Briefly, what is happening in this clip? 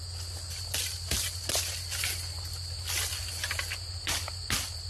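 Footsteps pushing through dense undergrowth, with eight or so sharp snaps and cracks of twigs and branches at uneven intervals. A steady high insect drone runs underneath.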